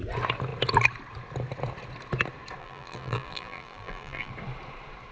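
Water sloshing and splashing, with irregular clicks and knocks, loudest within the first second and again briefly about two and a half seconds in.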